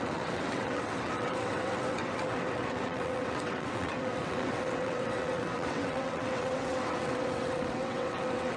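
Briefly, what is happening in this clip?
Heavy crawler excavators at work: a steady diesel engine drone with a constant hydraulic whine over it, and a few short knocks.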